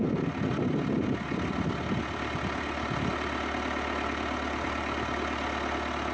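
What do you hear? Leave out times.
Kubota B7800 compact tractor's diesel engine running steadily under load, turning a PTO-driven three-point post hole auger boring into the ground.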